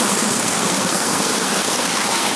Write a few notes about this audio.
parcours de l'huveaune sur son premier mètre vers la mer, Course of the huveaune sur son premier mètre towards the sea